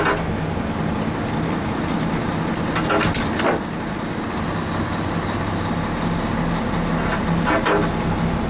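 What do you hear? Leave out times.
Hino Profia truck's diesel engine running steadily, heard inside the cab.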